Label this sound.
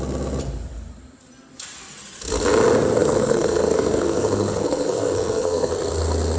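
car engine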